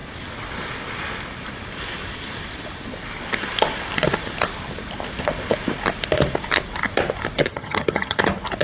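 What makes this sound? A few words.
chewing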